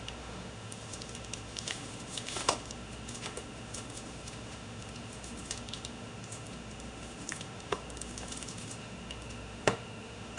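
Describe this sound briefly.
Metal spoon working wet cornbread dressing in a speckled enamel roasting pan: scattered clinks and knocks of the spoon against the pan, with soft wet squishing of the mixture. A faint steady high tone runs underneath.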